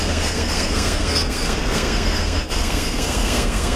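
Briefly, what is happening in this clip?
Diesel bus engine running under way, heard from inside the driver's cabin: a loud, steady deep rumble with constant small rattles from the body and fittings and a thin high whine above it.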